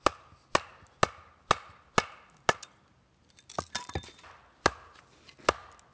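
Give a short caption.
Axe chopping into a green log, hewing it down to shape a wooden maul.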